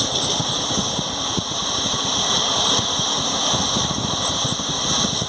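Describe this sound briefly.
Passenger express train running at speed, heard from inside the coach: a steady rumble and rush of wheels on rails, with light clicks all through.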